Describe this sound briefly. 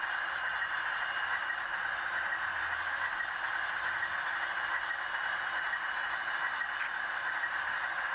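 HO scale model locomotives running along the layout track: a steady whirring rattle of motors and wheels on the rails.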